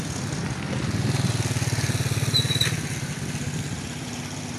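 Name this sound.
engine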